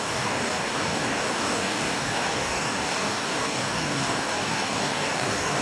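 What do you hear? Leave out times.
Heavy rain pouring down in a steady hiss.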